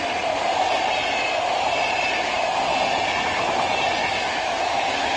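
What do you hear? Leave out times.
Locomotive-hauled passenger train, led by a VR Sr2 electric locomotive, passing at speed.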